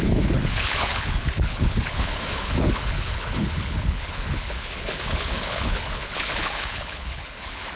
Beach recorded for a course project. The audio is unedited except for fade in and fade out.